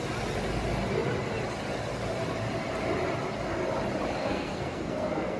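Steady road and engine noise of a heavy truck hauling a wheel loader on a trailer through street traffic, with no distinct knocks or horn.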